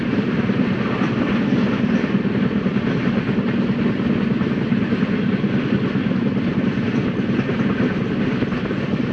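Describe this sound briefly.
Rajdhani Express passenger train running steadily at speed: an even low rumble and rush from the wheels on the rails, with a few faint clicks.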